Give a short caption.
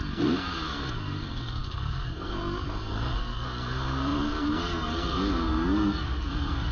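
KTM SX-F four-stroke motocross bike engine running hard on a dirt track. Its pitch climbs and drops again and again as the throttle is opened and shut.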